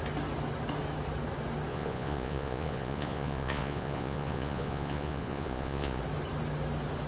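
Steady drone of a ship's engine-room machinery with a low hum, and a few light metal clicks as the connecting rod's parts are handled.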